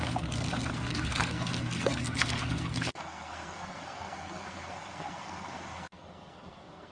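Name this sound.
water spout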